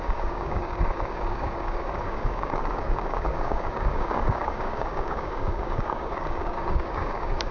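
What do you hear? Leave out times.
E-bike tyres rolling and crunching over a gravel road: a steady rough noise over a low rumble, with many small clicks and rattles.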